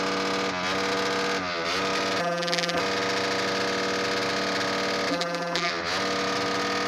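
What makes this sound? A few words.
motorcycle engine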